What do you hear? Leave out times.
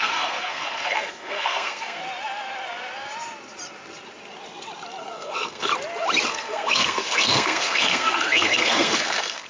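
Electric motor and gear whine of a scale RC crawler truck, wavering up and down in pitch with the throttle as it drives through muddy water.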